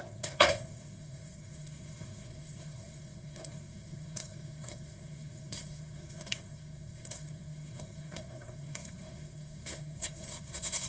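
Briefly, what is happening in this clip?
Hot frying oil sizzles in a pan in short spells while metal tongs and a wire-mesh strainer tap, clink and scrape against the pan, lifting out fried potato pieces.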